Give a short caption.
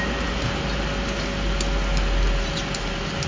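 Knitting needle tips clicking lightly and irregularly against each other as brioche stitches are slipped and purled, over a faint steady hum.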